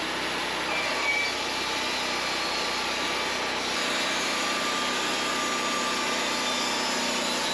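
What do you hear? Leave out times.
Wood-Mizer LT40 band sawmill running at speed.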